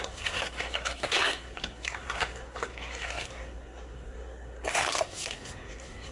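Crinkling and rustling of a small sealed plastic sachet being pulled open and a plastic parts frame being taken out of it, in short irregular bursts, with a louder crinkle about four and a half seconds in.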